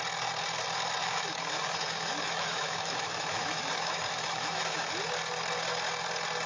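Spindle motor of an X2 mini mill converted to CNC running steadily while its engraving bit cuts into wood. Several brief rising and falling whines come from the stepper motors as the axes speed up and slow down along the cut.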